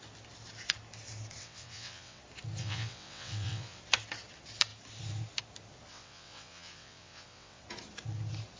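A sheet of origami paper rustling and crackling as hands fold it and press the creases, with a few sharp crinkles.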